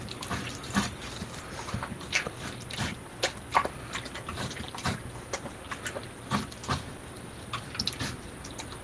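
Jindo dog chewing and biting watermelon rind: faint, irregular crunching bites, roughly one a second with short pauses.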